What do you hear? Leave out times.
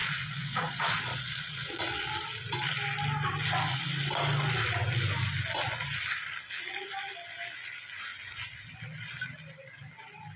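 Marinated chicken pieces sizzling in oil in a stainless steel pan as a metal spatula stirs them, with scattered clicks and scrapes of the spatula on the pan.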